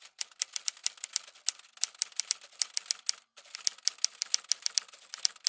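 Typewriter key strikes, a rapid run of sharp clacks several a second, with a brief pause about three seconds in.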